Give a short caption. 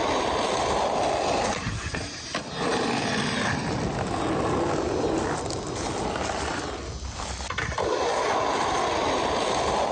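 Skateboard wheels rolling over rough, cracked asphalt.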